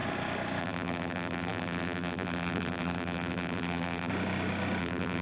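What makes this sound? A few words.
outboard motor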